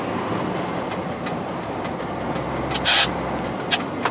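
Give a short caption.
Steady rumble of a truck's engine and tyres heard inside the cab while driving.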